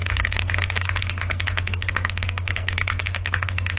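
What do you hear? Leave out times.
Continuous fast typing on a Graystudio Space 80 Apollo mechanical keyboard with lubed Holy Boba tactile switches, an FR4 plate and GMK keycaps: a dense stream of key clacks with a couple of brief pauses. A low steady hum runs underneath.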